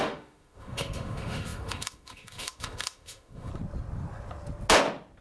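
Two loud gunshots nearly five seconds apart, each with a short echoing tail, with faint clicks and handling noise between them.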